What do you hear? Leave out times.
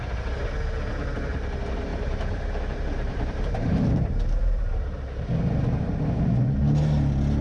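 Off-road vehicle's engine running under load as it crawls up steep slickrock, revving up and down in steps, with a heavy low rumble.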